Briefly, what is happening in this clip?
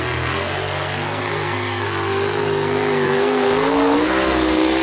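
Square-body GMC pickup truck's engine running hard under load on a truck-pull track.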